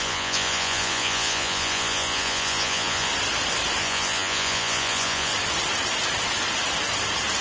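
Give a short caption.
Steady rain falling, an even hiss of many drops with no thunder.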